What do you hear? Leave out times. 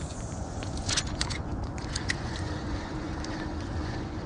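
Wind rumble and handling noise on a body-worn camera while an angler works a fishing reel.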